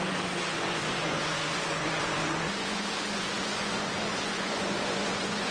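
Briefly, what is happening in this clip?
Small motorboat under way: its engine hums steadily, the note stepping up or down a few times as the revs change, over the constant rush of water spray and wind past the hull.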